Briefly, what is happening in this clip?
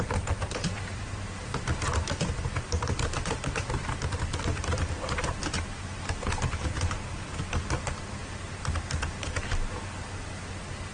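Typing on a computer keyboard in quick runs of keystrokes, broken by short pauses.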